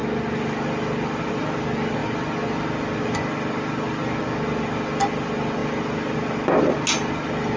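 Glass mixing bowls clinking as condensed milk is scraped from a small bowl into a larger one with a spatula: a couple of faint ticks, then a cluster of sharp glass knocks near the end, over a steady low hum.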